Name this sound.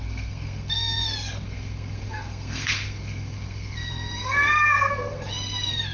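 kitten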